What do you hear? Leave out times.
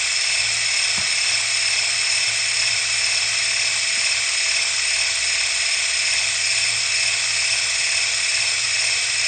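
Electric hand blender with a whisk attachment running steadily, its motor giving a constant high whine as it beats pancake batter in a glass bowl.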